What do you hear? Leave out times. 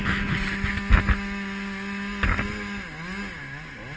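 Two-stroke Stihl chainsaw revving: a short blip.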